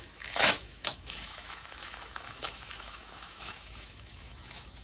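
Padded paper mailer envelope rustling and crinkling as it is handled and pulled open by hand, with two louder sharp crackles about half a second in.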